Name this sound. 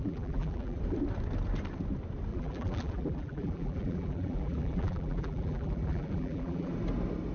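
truck engine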